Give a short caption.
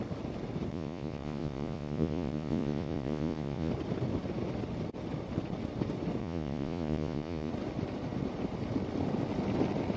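Harley-Davidson touring motorcycle's V-twin engine running at a steady cruise through Rinehart exhaust pipes, with wind buffeting the helmet-mounted microphone.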